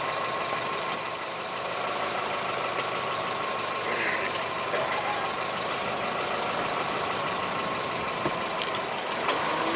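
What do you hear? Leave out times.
Steady engine-like hum running nearby.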